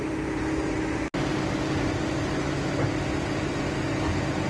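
Heavy machine engine running steadily at a constant pitch, with a momentary dropout in the sound about a second in.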